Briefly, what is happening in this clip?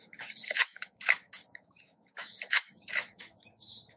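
Bug-A-Salt Shred-ER plastic revolver being cycled by hand.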